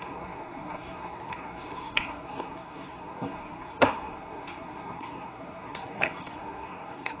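Close-miked mouth sounds of a man chewing a handful of rice and katla fish curry: scattered short wet clicks and smacks, the loudest about three and a half seconds in, over a faint steady hum.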